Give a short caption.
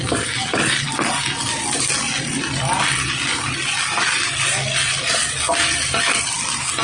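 Wooden spatula stirring and scraping rice around an aluminium wok, with irregular scrapes and light knocks against the pan over a steady frying sizzle.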